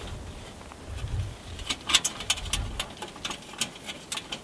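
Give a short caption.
Thin sheet-metal panels of a folding camp wood stove clinking, clanking and sliding against each other as the stove is put together by hand.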